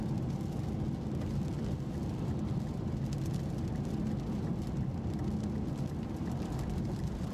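Steady road and engine rumble inside a moving car's cabin, on rain-wet roads with rain falling.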